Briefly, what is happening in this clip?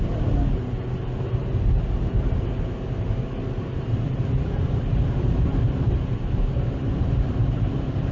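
Inside the cabin of a Mazda 3 with the 1.6 MZR four-cylinder engine, engine and road noise make a steady low rumble as the car is driven at speed.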